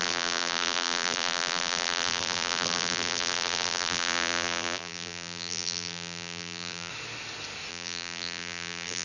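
Rapid automatic gunfire, about ten shots a second, that stops about three and a half seconds in. After it comes a quiet outdoor background with a few short bird chirps.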